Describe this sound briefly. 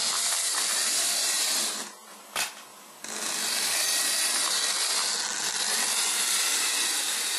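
An old Lima OO gauge Class 31 model locomotive running on the track, its motor and gears giving off a steady, high, hiss-like running noise that is a little noisy.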